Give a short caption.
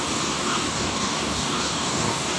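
A river passenger launch under way at speed: the steady rush of its churning wake water mixed with the continuous hum of its engine.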